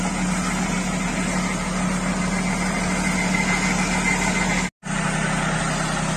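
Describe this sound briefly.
Tractor engine running with a PTO-driven orchard duster's blower working, slowly fading as it moves away.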